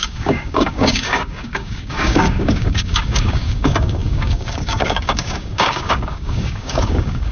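Repeated knocks, clatters and rattles of gear being handled on a plastic fishing kayak, over a low rumble of wind buffeting the microphone.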